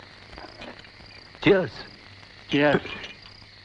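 Steady chirring of crickets, with two short voice utterances a little over a second apart.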